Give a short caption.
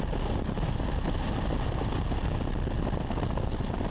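Propeller-driven piston aircraft engine of a Fokker Dr.I replica running at a steady high setting with a loud rush of propeller wash.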